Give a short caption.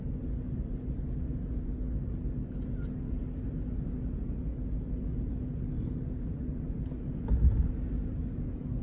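Vehicle engine running steadily.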